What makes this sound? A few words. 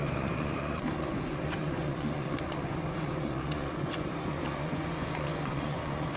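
outboard motor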